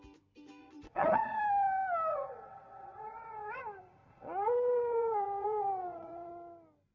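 Wolf howling: two long howls, the first sweeping up and then slowly falling in pitch, the second held lower and falling slightly at its end.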